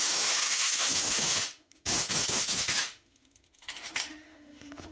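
Compressed air from a home-built compressor blasting out loudly, with a hiss that cuts off about one and a half seconds in. After a brief pause comes a second, shorter, sputtering blast.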